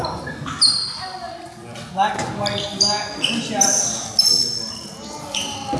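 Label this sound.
sneaker squeaks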